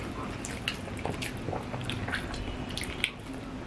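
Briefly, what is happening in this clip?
Two people eating rice and fish curry by hand: wet squishing as fingers mash and mix rice on steel plates, with chewing and lip smacks. Scattered short clicks and ticks throughout.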